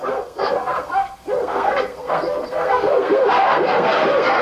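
Several dogs barking at once, their barks overlapping thick and fast and growing louder and denser about halfway through.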